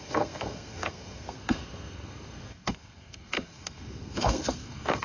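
Dead branches snapping, cracking and knocking together as firewood is gathered: about seven irregular sharp cracks, with a dull heavy thud about four seconds in, over dry leaves rustling.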